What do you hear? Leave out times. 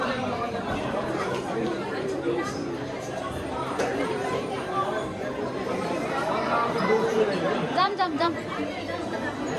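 Indistinct chatter of many people talking at once.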